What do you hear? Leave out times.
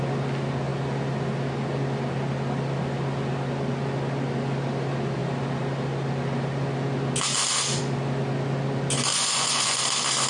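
Arc welder laying tack welds on the steel mounting tab of a hydraulic thumb on a John Deere 27C mini excavator's arm. Short bursts of welding come and go.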